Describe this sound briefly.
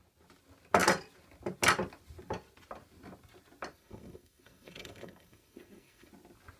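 Metal bar clamps being shifted and screwed tight against wooden blocks on a workbench.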